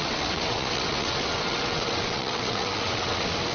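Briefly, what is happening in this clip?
Arsoma EM280 label printing press running at a steady speed: an even, loud mechanical drone with a few steady whines, as the label web runs through its rollers.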